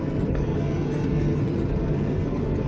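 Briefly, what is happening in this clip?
Jet airliner cabin noise while taxiing after landing: a steady low rumble with a few faint steady hums, heard from a seat by the wing.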